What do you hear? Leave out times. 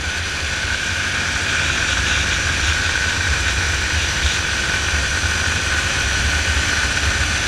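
Yamaha Fazer 250 single-cylinder four-stroke engine running steadily at cruising speed, under heavy wind rush on the camera microphone.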